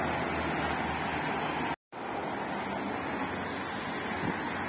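Steady outdoor background noise with a low rumble, broken by a moment of dead silence about two seconds in.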